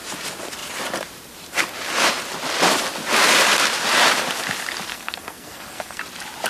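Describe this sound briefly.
Close handling noise.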